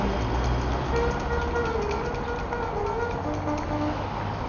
Berlin: Vermessungspunkt Maybachufer / Bürknerstraße - Klangvermessung Kreuzkölln ::: 18.07.2011 ::: 18:23
Berlin, Germany, 18 July 2011